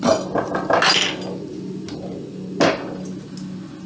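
A few light clinks and knocks of a utensil and salt jar against a stainless steel mixing bowl and worktop while pork pieces are seasoned: one near the start, a cluster about a second in, and one more near three seconds.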